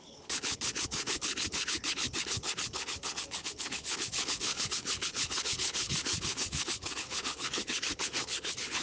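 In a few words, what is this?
shoe brush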